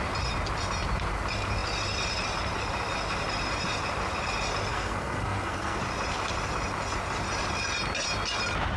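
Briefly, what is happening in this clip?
Steady low engine rumble of a road-rail track work machine on the rails, with faint high metallic whining and a few sharp metal clicks.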